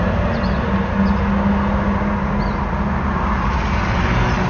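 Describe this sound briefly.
Steady road-traffic rumble of cars and trucks at an intersection.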